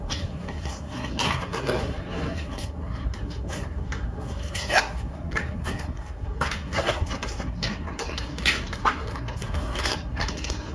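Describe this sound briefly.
Hands working at an old shoe.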